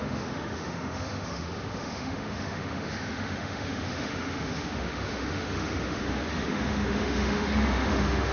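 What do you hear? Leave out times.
Steady road traffic noise from vehicles passing on the street alongside.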